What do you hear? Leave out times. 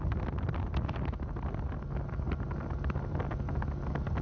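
A small motorboat's engine running at speed, with wind buffeting the microphone and rushing water.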